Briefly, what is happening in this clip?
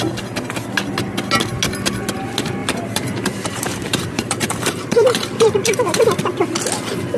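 A run of irregular light clicks and taps.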